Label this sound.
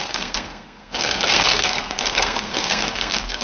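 paper bag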